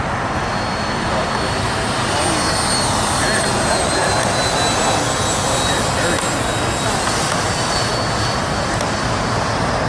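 Freewing F-22 model jet's twin electric ducted fans in flight: a steady rushing noise with a faint high whine that drifts slowly in pitch, swelling a little in the middle. A few sharp clicks sound over it.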